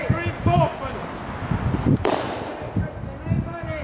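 A single musket shot about two seconds in, a sharp crack with a short echo trailing off through the woods.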